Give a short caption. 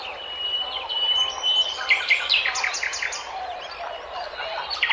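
Many small birds chirping, trilling and whistling at once, a dense chorus of overlapping calls with brief rapid trills scattered throughout.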